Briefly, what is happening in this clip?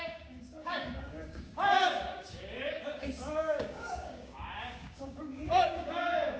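Voices in a large, echoing hall throughout, mixed with occasional sharp thuds of kicks landing on sparring chest protectors.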